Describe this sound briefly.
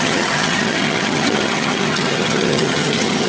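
H0-scale model tram running on track.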